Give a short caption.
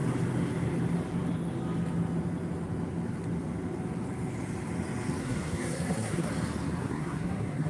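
Road traffic: motor vehicles driving past with engines running, a steady mix of engine hum and road noise.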